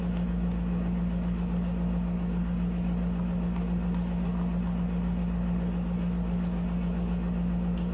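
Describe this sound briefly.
Air conditioner running with a steady low hum and rushing noise. A few faint clicks of a plastic spoon against a plastic cup.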